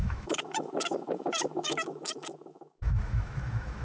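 Cactus chenille crackling as it is wrapped around a hook shank: a quick, quiet run of small scratchy crackles that stops shortly before the end.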